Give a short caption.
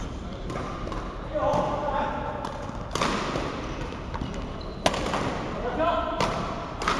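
Badminton rally.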